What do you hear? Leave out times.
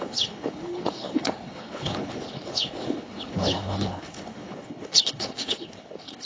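Sheep grazing close by, with soft low munching and tearing of grass, while small birds chirp over and over in the background.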